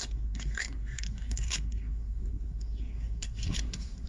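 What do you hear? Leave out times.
Eggs tapped and cracked against a stainless steel bowl of marinated chicken, making an irregular run of sharp clicks and taps.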